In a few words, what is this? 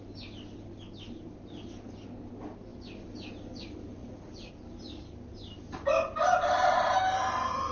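rooster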